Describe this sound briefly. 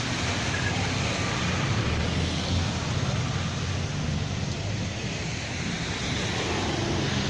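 Steady rush of muddy floodwater flowing across a street, mixed with wind on the microphone.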